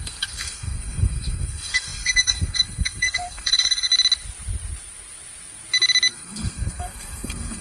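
Metal detector pinpointer beeping as it is worked through loose dirt: a run of quick beeps about one and a half seconds in that merges into a steady tone, then shorter tones later on, the signal that metal is within reach. Hands scrape and rustle in the soil underneath.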